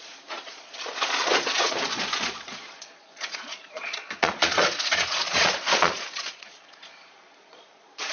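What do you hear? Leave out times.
Plastic packaging of frozen food crinkling and rustling in irregular bursts as packages are handled and pushed into a freezer drawer.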